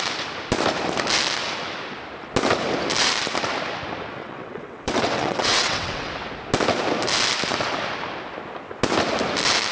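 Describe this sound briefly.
Aerial fireworks firing and bursting.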